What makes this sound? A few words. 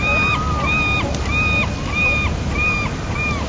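gull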